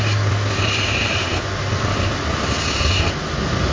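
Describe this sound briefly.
Electric wood lathe running steadily with a motor whine while a flat steel scraper cuts the spinning wood, giving intermittent scraping.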